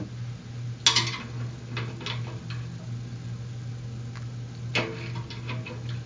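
Small metal clicks and taps of a wrench working the rocker-arm adjusting nut on a Briggs & Stratton overhead-valve engine, as the valve lash is loosened off for more clearance. A steady low hum runs underneath.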